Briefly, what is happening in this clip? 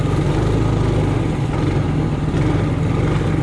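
Trailmaster Hurricane 200X mini bike's four-stroke engine running steadily while riding, its note shifting slightly up and down with the throttle.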